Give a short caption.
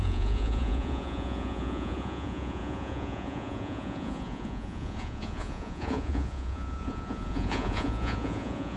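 Caterpillar 434E backhoe loader's diesel engine working under load.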